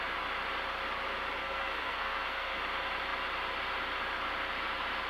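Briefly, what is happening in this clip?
Cessna 172's piston engine and propeller running steadily in level cruise, heard inside the cockpit as an even drone with wind noise.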